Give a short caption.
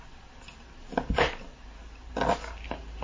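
A small kitchen knife slicing satin pothos (Scindapsus pictus) stems into node cuttings against a cutting mat. It gives a few sharp, crisp cuts and taps, several of them in quick pairs.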